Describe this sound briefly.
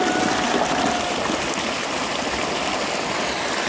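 A steady jet of water gushing from the wall of a concrete fish pond and splashing into its shallow water.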